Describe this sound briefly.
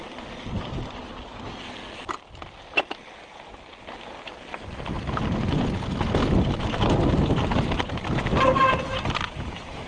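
Mountain bike riding fast down a rocky dirt singletrack: a steady rush of tyre and trail noise with rattles and knocks from the bike over the rough ground.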